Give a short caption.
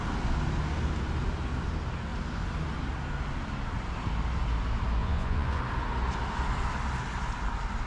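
Road traffic.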